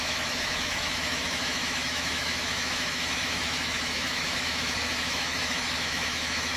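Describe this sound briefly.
Large band sawmill running steadily: a continuous machine hum with a steady high whine on top.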